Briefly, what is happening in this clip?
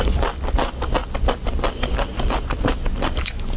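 Close-miked mouth sounds of a person biting and chewing food.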